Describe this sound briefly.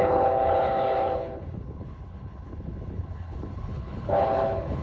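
Florida East Coast GE ES44C4 diesel locomotive approaching a grade crossing, its air horn sounding a long blast, a short blast and another long blast, the crossing warning signal. A low rumble of engine and wheels runs underneath and grows louder as the train nears.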